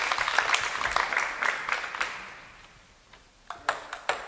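Audience applause that fades out about two to three seconds in. Near the end come a few sharp, separate knocks of a table tennis ball.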